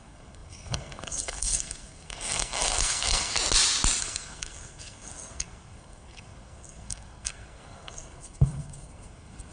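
Handling noise: a brief rustle, then a louder crackling rustle with four sharp clicks about two and a half to three and a half seconds in, followed by scattered light ticks and one soft knock near the end.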